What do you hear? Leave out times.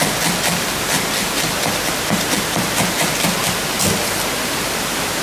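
Multi-needle felting tool stabbing repeatedly into wool against a work pad.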